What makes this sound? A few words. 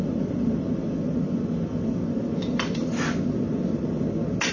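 hammer on anvil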